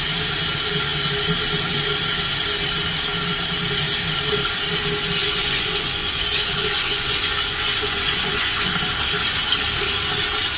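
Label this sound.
water tap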